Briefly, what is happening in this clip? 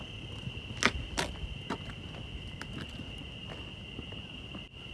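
A steady, high-pitched chirring of crickets, with scattered footsteps and small knocks on a hard floor.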